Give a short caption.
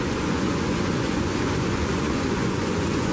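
Steady, loud rush of river water pouring down a rocky waterfall and splashing over cascades.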